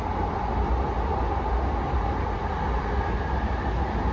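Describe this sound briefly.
Inside a JR East E233-5000 series electric train at speed: continuous wheel-on-rail rumble with a few sharp clicks over rail joints.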